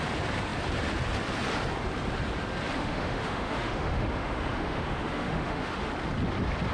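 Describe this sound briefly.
Steady rushing, churning water of a river rapids ride, heard from aboard the raft, with wind buffeting the microphone.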